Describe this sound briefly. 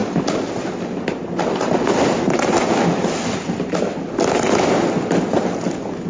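Many fireworks and firecrackers going off at once.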